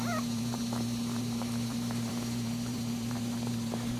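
A newborn Maltese puppy gives a short, high, wavering squeak about half a second in, over a steady low electrical hum.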